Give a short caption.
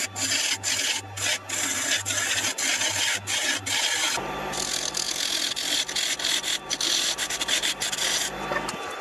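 Turning tool cutting a spinning wood blank on a lathe: a continuous shearing hiss, broken by many brief gaps as the tool lifts, over the lathe's low hum.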